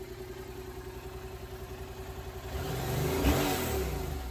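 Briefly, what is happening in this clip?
Yamaha MT-07's 689 cc parallel-twin engine idling steadily through its stock exhaust, with about seven quick throttle blips that rise and fall off sharply back to idle.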